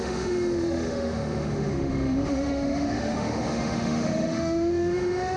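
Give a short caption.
Late model stock car's V8 engine heard from inside the cockpit while racing, its pitch climbing and falling over and over as it accelerates and lifts.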